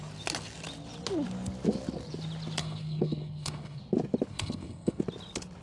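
Brussels sprouts being snapped off their stalk one by one by gloved hands: a run of sharp, irregular clicks and snaps.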